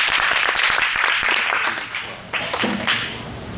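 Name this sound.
crowd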